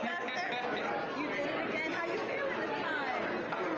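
Several voices talking over one another: close conversation and crowd chatter in a busy room.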